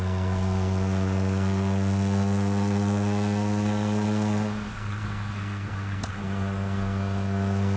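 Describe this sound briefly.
Mitsubishi Colt CZT's 1.5-litre turbocharged four-cylinder engine and exhaust pulling under load.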